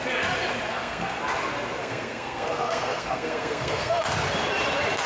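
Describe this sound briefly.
Badminton rally: sharp racket strikes on a shuttlecock at irregular intervals, echoing in a large hall, over nearby voices chatting.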